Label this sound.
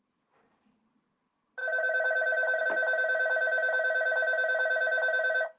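bell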